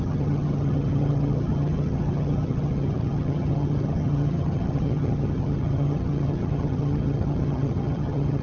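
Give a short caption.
Peterbilt 389 semi truck cruising at highway speed, heard inside the cab: its Caterpillar C15 diesel runs with a steady low drone over road and tyre noise.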